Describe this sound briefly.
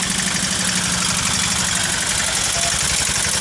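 Vintage tractor engines running at low speed as the tractors drive slowly past one after another, with a steady, even beat of exhaust pulses.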